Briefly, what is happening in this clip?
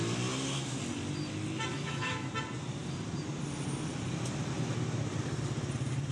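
Road traffic.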